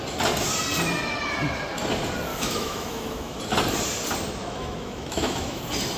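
Harle Syke Mill's 1903 Burnley Iron Works cross-compound Corliss steam engine running slowly. A steady hiss of machinery with louder strokes recurring every one to two seconds.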